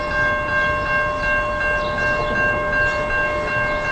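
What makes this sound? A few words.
crossing bell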